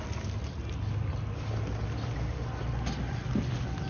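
A low steady rumble underneath faint crackling and rustling of moist soil and plastic polybag as hands press soil around a transplanted oil palm seedling, with a couple of soft clicks late on.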